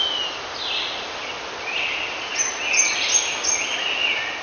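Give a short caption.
Birds calling and chirping over a steady outdoor hiss.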